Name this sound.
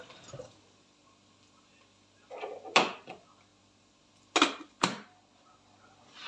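running water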